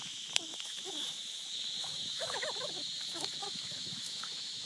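Insects droning steadily with a high, even buzz, with one sharp knock just after the start.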